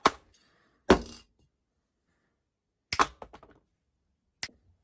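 Small metal screws being handled on a wooden workbench: a few sharp clicks and clinks, with a short rattle after each, two close together near the start, then a pause, then two more.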